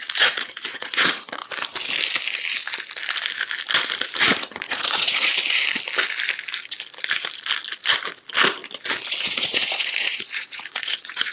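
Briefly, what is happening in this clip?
Trading-card pack wrappers crinkling and tearing as Topps Stadium Club Chrome packs are ripped open, with cards clicking and slapping as they are handled.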